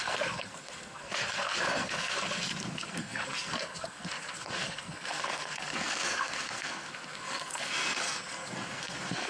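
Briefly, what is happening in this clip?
Hands and legs splashing and sloshing through shallow muddy water while groping in the mud by hand for fish, in irregular surges with a few sharp knocks.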